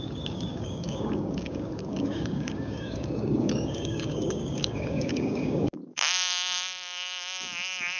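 For about six seconds, a dense noisy rustle with short high chirps and whistles over it. Then, after a brief gap, an African bullfrog held in a hand gives one long wavering call of about two and a half seconds, which stops abruptly.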